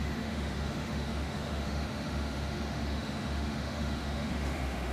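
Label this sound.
backhoe engine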